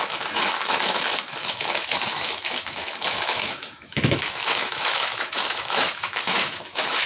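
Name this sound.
plastic packaging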